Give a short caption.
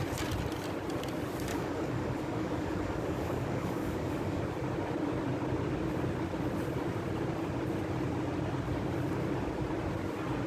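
Steady classroom room noise, a continuous hiss with a low hum.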